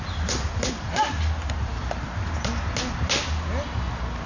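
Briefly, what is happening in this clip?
Boxing gloves striking focus mitts: a dozen or so sharp smacks thrown in quick combinations of two or three.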